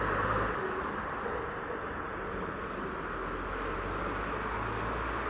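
Diesel engine of an articulated Ikarus city bus pulling away from a stop and driving off, a steady low engine drone under street traffic noise.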